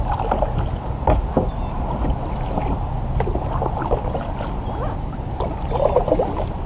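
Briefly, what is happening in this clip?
Kayak paddle strokes through shallow marsh water: uneven splashing and dripping off the blade with a steady trickling between strokes, and a few sharp knocks.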